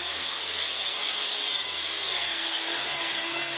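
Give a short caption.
Festool track saw spinning up and cutting through the bottom of a hanging door along its guide rail.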